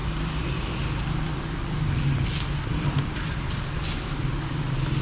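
Steady low rumble of city traffic under the ambience of a wet park, with a few footsteps on a wet paved path.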